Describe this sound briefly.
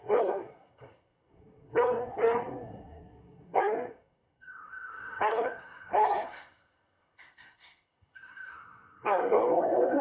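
Dogs barking in repeated short bouts.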